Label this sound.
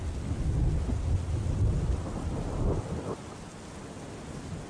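thunderstorm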